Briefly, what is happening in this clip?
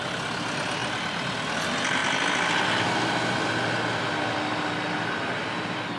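TYM T654 compact tractor's diesel engine running as the tractor moves off.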